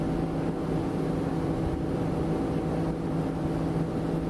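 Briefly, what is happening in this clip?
Motorboat engine running steadily under way, with wind on the microphone.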